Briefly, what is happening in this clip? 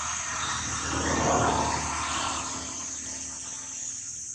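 A steady, high-pitched chorus of insects.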